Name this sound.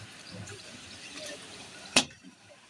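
vehicle horn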